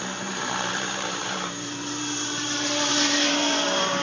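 A remote-controlled copter's electric motors and rotors whining steadily in flight, a little louder about three seconds in.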